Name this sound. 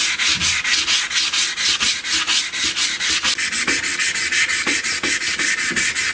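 sandpaper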